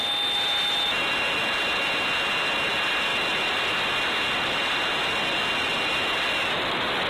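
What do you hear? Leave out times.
Electric ducted fan of a Habu RC jet running at high power, heard through its onboard camera's microphone as a loud, steady rush of air and fan noise.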